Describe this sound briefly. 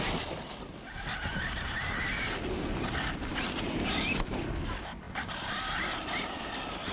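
Tekno MT410 electric RC monster truck driving on dirt close by: its electric motor whines up in short rising bursts several times as it accelerates, over the noise of its tyres on the loose dirt.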